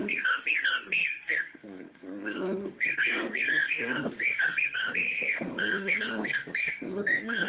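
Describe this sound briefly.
A latex squeaky toy squeaking rapidly, over and over, as a Jack Russell terrier puppy chews it.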